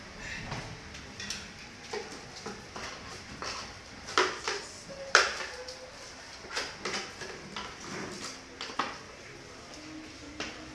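Irregular clinks and knocks of utensils and metal cooking pots being handled, the loudest two about four and five seconds in.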